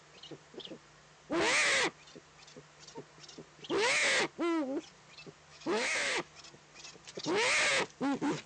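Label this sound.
owl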